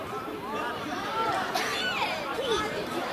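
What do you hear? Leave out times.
Several voices of players and spectators calling out and chattering over one another on a football pitch, with no words standing out.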